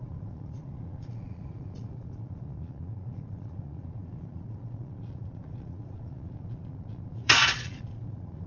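A low, steady hum with faint scattered ticks, broken about seven seconds in by a short, loud burst of hiss.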